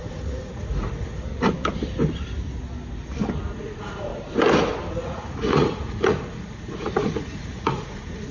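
Scattered knocks and clinks of a metal window regulator rail being handled over a toolbox of steel sockets and spanners, the loudest knock about halfway through.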